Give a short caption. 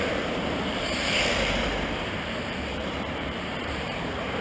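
Steady rushing noise of wind and road traffic.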